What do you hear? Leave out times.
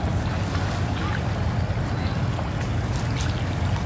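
Pond water splashing and trickling as a bundled cast net is dipped and swished in it, with a few short splashes.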